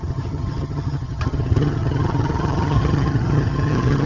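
Motorcycle engine running while riding, with its pitch holding steady from about two seconds in and a single knock about one and a half seconds in.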